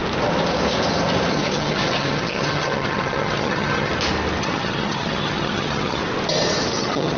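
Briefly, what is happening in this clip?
Chicken and par-boiled rice layered in a pan on the stove, sizzling steadily.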